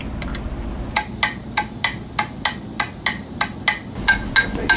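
German chiming mantle clock movement ticking evenly, about three to four ticks a second, its escapement running freely now that the pallets no longer drop too deep into the escape wheel teeth. The ticks start faint about half a second in and grow louder and sharper about three and a half seconds in.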